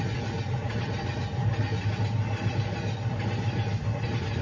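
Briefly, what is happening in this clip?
Steady low rumble of a train running, heard from inside the carriage, with a faint constant tone over it and no distinct wheel clicks.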